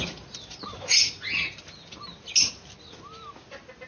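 A rusty-margined guan (jacupemba) briefly flapping its wings at the start. Then come two short, sharp, noisy bursts about a second and a half apart, with faint soft chirps in between.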